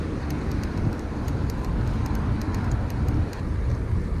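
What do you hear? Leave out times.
Wind rumbling over the microphone of a bike-mounted camera as a road bicycle rides along.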